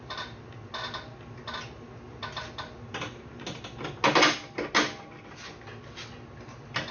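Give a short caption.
Irregular metallic clicks and clinks of a socket and ratchet working the 15 mm nuts off the transmission mount studs.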